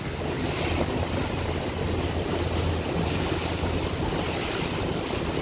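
Small motorboat under way: wind buffeting the microphone and water rushing along the hull over a steady low outboard-motor hum, getting louder about half a second in.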